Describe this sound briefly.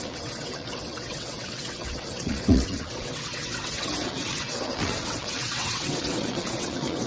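Water running and spraying from the kitchen faucet, rinsing a dishwasher's mesh filter and the dishwasher's sump.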